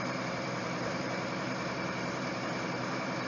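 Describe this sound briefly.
Ingersoll-Rand LME500C drill rig running steadily at idle, its drifter not yet working: a constant engine drone with a high whine over it, unchanged in speed throughout.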